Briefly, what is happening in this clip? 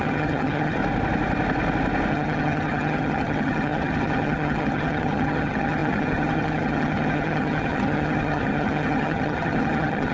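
Ducati Multistrada motorcycle engine idling steadily.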